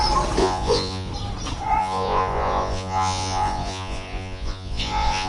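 Dogs play-wrestling, heard faintly, with soft scattered vocal sounds.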